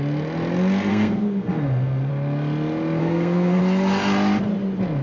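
Fiat 500 Abarth's turbocharged 1.4-litre four-cylinder, fitted with a bigger GT2860 turbo, pulling hard under acceleration, heard inside the cabin. Its pitch climbs steadily and drops sharply at two upshifts, a little under one and a half seconds in and again near the end, with a rushing hiss building shortly before the second shift.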